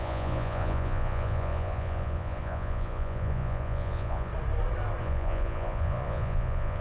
Silverstone Circuit, Towcester, UK - british motorcycle grand prix 2022 ... moto grand prix ...
british motorcycle grand prix ... moto grand prix free practice two ... dpa 4060s on t bar on tripod to zoom f6 ...